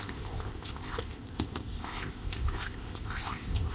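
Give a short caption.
Shallow floodwater on pavement sloshing, with many small, irregular splashes and drips over a low rumble.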